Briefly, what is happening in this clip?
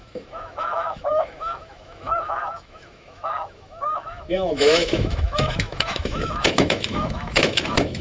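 Snow goose calls honking over the decoy spread.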